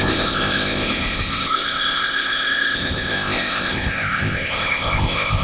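Radio-controlled 1/8-scale racing boats running at speed on the water. A steady engine whine with several overtones holds for a couple of seconds, then dips slightly in pitch and blends back into the rush of the other boats.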